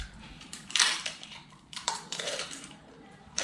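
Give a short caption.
Close-up crunching and chewing of a raw cabbage leaf loaded with crispy fried noodles, eaten by hand, in irregular crackly bites.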